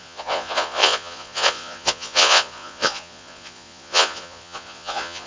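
Spring-powered Nerf blaster being primed and fired, a series of about seven sharp plastic clacks at irregular spacing, two of them in quick succession about halfway through.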